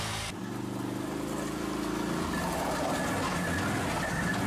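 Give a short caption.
ATV (quad) engines running as the quads drive off over snow.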